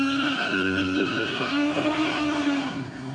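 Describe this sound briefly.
Ford Mustang 5.0 V8 doing a burnout: the engine is held at high revs while the rear tyres spin and squeal.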